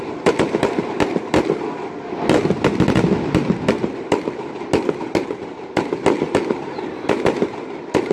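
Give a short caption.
Aerial fireworks bursting overhead: a long run of sharp bangs at uneven intervals, some coming in quick clusters.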